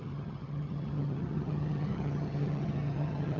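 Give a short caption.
Motor scooter engines running as scooters ride over the crossing, with road traffic behind.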